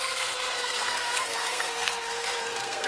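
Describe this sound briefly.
Several radio-controlled racing boats running flat out together, their motors giving a steady whine of several overlapping pitches over a hiss of water spray.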